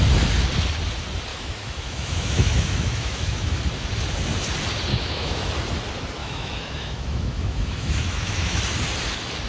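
Sea waves washing and breaking, the surf hiss swelling twice, with wind buffeting the microphone.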